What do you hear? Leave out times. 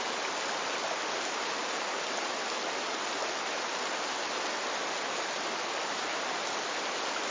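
Steady rain falling, an even, unbroken hiss with no single drops or thunder standing out.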